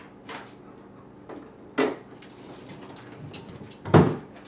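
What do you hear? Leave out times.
Two dogs begging for treats, whining softly.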